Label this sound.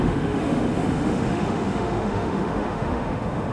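train horn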